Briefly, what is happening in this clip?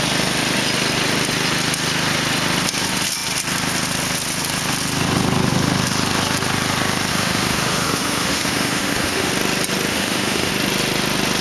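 Homemade ride-on mower's 14.5 hp Briggs & Stratton OHV engine running steadily as it drives across grass mowing.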